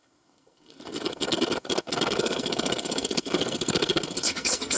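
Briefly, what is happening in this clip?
Hand-tool work on a hard material: a few short scrapes and knocks.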